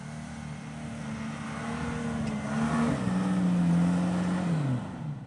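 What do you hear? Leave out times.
Nissan Patrol 4WD engine pulling hard up a soft sand track, growing louder as it nears.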